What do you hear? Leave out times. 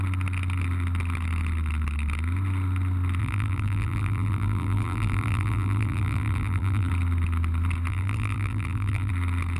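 Two-stroke engine of a Lambretta cut-down scooter with an RB20 engine, heard from onboard under way.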